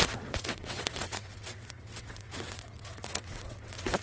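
Immersion hand blender puréeing chunky courgette soup in a steel pot: a low steady hum with irregular churning noise, and a knock just after the start.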